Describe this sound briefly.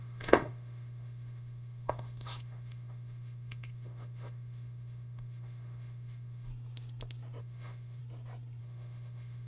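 Pencil lead scratching across paper in short sketching strokes.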